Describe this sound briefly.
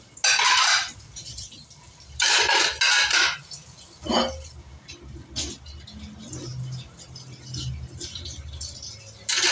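Dishes being washed by hand at a sink: plates and plastic bowls knocking and clattering against the sink and wire dish rack at irregular moments, with several short gushes of running water as they are rinsed.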